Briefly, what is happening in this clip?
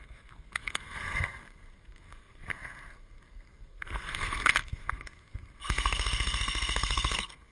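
Dry leaves rustling and crunching as someone moves through them.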